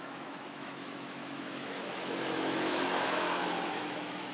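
A motor vehicle passing by: engine hum and road noise swell to a peak about three seconds in, then fade away.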